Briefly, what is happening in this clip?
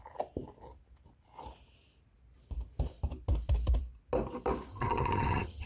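Gold glitter slime squished and poked by fingers, giving dense runs of quick wet clicks and pops.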